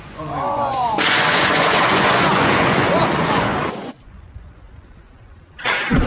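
Thunderclap from a close lightning strike: a sudden loud crack about a second in that rolls on for nearly three seconds, then cuts off.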